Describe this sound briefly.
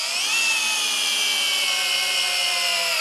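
Hilti SFE 2-A12 cordless drill driver in first gear driving a lag screw into a wooden beam. The motor whine climbs as it spins up.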